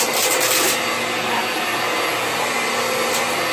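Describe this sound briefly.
Bissell PowerForce Helix bagless upright vacuum cleaner, the 10-amp motor version, running steadily while vacuuming carpet, a constant motor hum with a steady whine.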